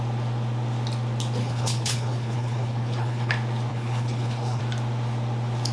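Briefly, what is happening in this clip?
Small scattered cracks and clicks of boiled crab-leg shells being broken apart by gloved hands, over a steady low hum throughout.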